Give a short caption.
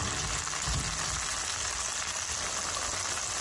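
Freshly boiled, wet sweet potato gnocchi sizzling steadily in a pan of hot browned butter with sage.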